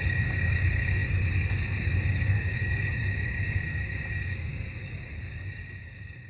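Crickets chirping steadily, with a pulse about twice a second, fading away toward the end.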